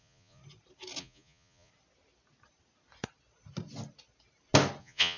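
Handling noise of plastic discs and parts around a disc repair machine: a few light clicks and knocks, then two loud sharp clacks close together about four and a half seconds in. The machine itself is not running.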